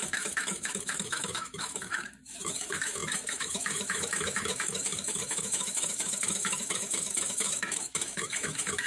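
Wire whisk beating rapidly against a bowl in a quick, steady clatter as hot milk is whisked into beaten eggs and sugar to temper them. It pauses briefly a little under two and a half seconds in.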